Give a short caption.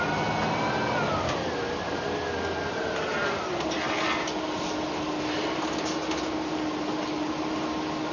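Interior of a New Flyer XD60 articulated city bus: a steady engine hum with a steady low tone.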